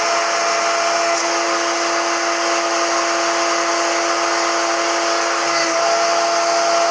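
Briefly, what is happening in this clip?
High-speed spindle of a CNC-Step High-Z CNC router running a small end mill through metal plate under coolant spray.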